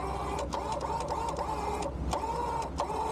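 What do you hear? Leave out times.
Harbor Freight Badlands Apex 12,000 lb electric winch running under load, a steady motor whine that wavers in pitch as it slowly drags a stuck Jeep Wrangler out of deep mud.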